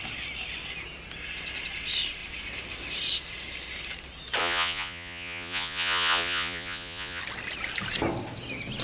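A hooked bass splashing and thrashing at the water's surface as it is reeled in. There are sharp splashes about four and a half seconds in, a longer run of them around six to seven seconds, and one more near eight and a half, over a steady hiss.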